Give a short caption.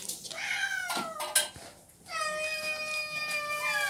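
Domestic cat meowing in drawn-out calls that fall in pitch.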